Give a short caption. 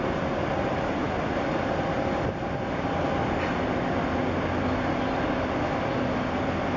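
Steady rushing noise, partly wind on the microphone, with a faint droning hum from the large container ship sailing past that fades in and out.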